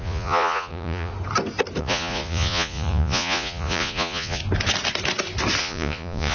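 Soft plastic packs of wet wipes crinkling and rustling as they are handled and slid onto a shelf, with a steady run of irregular crackles.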